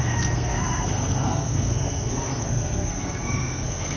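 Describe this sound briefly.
Steady high-pitched insect drone over a low rumble.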